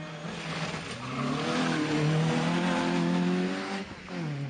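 A rally car's engine accelerating hard past the spectators: the note climbs in pitch and grows loud, holds at full throttle, then drops as the car goes by. The sound cuts out suddenly for a moment near the end.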